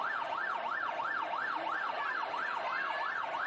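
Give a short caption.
Fire engine siren sounding continuously in a rapid yelp.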